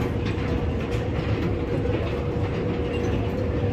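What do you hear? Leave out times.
Airport baggage carousel running: a steady rumble and rattle of its moving metal slats, with a steady motor hum.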